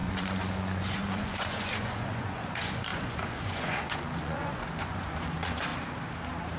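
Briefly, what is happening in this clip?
Inline roller hockey in play: irregular sharp clacks and knocks of sticks and puck against the rink floor and boards, with skate wheels rolling on the surface. Voices call out in the background.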